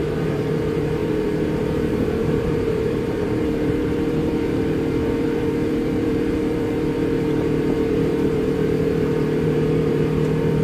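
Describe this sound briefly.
Jet engines of an Airbus A380 climbing after takeoff: a steady low drone with several held hum tones.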